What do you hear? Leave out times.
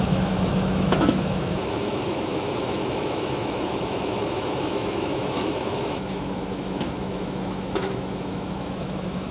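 Steady running noise of a commercial kitchen's stove and ventilation.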